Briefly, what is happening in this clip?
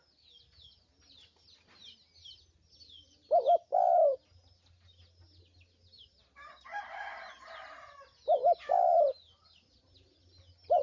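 Spotted dove cooing.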